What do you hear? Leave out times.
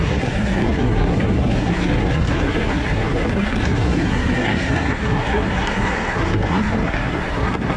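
Wind buffeting the microphone of a handlebar-mounted camera on a mountain bike being ridden: a steady loud rush and rumble, with a few knocks from the bike over rough ground.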